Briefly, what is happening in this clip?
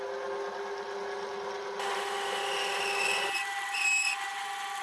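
Mini metal lathe switched on, its motor and spindle starting up and running steadily.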